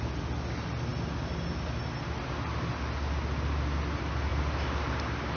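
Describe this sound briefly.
Steady low rumble with a hiss over it, like distant traffic noise outdoors.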